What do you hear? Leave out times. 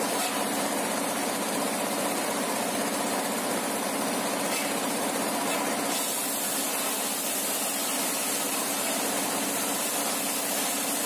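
Engine-driven circular saw bench running steadily.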